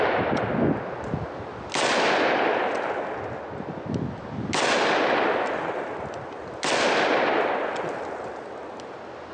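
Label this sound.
revolver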